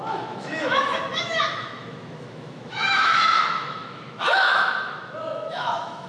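Voices shouting encouragement: a few short calls in the first two seconds, then two long, loud held shouts about three and four and a half seconds in.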